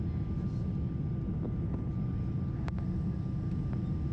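Steady roar of a Boeing 747 jetliner's engines and rushing air, heard inside the cabin during climb-out, with a faint steady whine above it.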